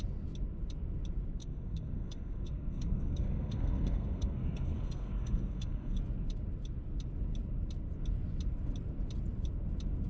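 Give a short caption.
Strong gusty wind buffeting a stopped car, heard from inside the cabin as a steady low rumble.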